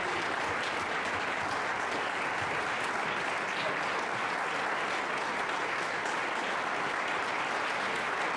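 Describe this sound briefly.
Audience applause in an auditorium, a steady, continuous clapping for the whole stretch as the performers take their bows at the close of the concert.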